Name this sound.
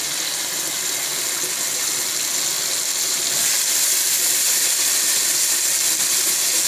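frying food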